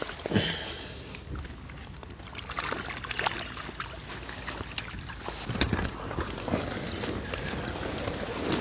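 Lake water sloshing and splashing as a mesh weigh sling full of small fish is lowered in and tipped out to release the catch, with a few short splashes and knocks scattered through.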